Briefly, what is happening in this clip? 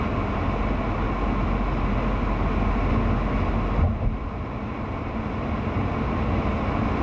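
Steady road noise inside a moving car's cabin: tyres on pavement and engine drone with a low rumble.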